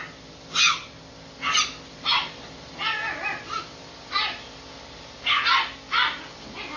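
Puppies barking and yipping in short, high-pitched calls, one or two a second, excited at having heard a familiar person.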